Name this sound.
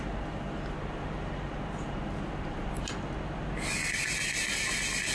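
vape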